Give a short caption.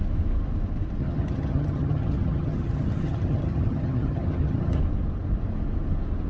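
Steady low rumble of a vehicle driving along a road: engine and tyre noise at an even level.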